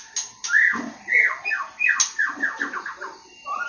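White-rumped shama, a Medan male, singing in short phrases: rising whistles, sharp clicks and a quick run of repeated falling notes in the middle. The bird has just finished its second moult and is singing again, but not yet in full voice.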